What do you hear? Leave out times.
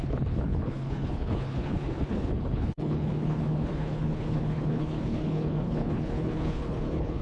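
Motorboat engine running under way, its pitch shifting up and down a few times, with wind buffeting the microphone.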